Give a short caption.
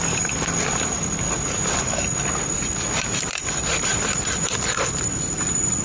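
A cleaver cutting a salmon fillet away from the backbone.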